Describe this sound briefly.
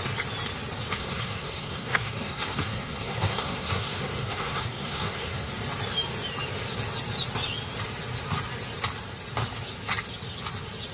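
Insects chirring in a steady high drone, over rustling and wing flapping from a male ostrich displaying its wings.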